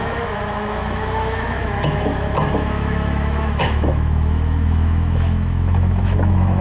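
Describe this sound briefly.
125 cc two-stroke shifter kart engines running, with a steady low drone throughout.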